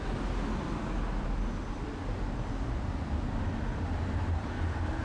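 Steady city street noise: a low rumble of road traffic with a general outdoor hum, with no single event standing out.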